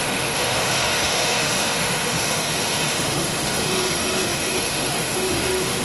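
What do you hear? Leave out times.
Airbus A320 jet airliner taxiing, its turbofan engines running at taxi power: a steady rushing noise with a high whine held over it.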